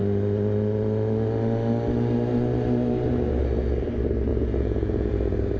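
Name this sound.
motorcycle engine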